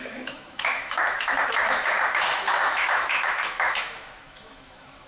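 Audience applauding, a rapid patter of many hand claps that dies away about four seconds in.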